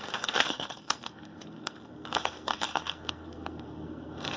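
Small plastic bags of diamond painting drills crinkling in short, irregular bursts as they are handled and shuffled by hand.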